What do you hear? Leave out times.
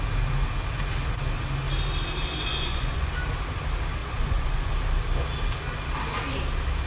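A steady low rumble in the background, with scattered small clicks and taps of hands and a screwdriver working the metal hinges of a laptop screen assembly.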